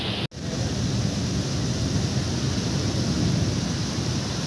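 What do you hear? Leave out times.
Heavy rain pouring down in a steady rush.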